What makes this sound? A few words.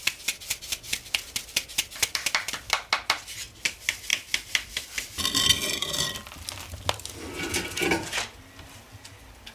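flour sieve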